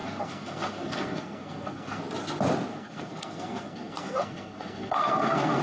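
A bowling ball landing on the lane with a sharp thud about two seconds in, rolling, then crashing into the pins about four and a half seconds in with a clatter lasting around a second, over the hum of a busy bowling hall.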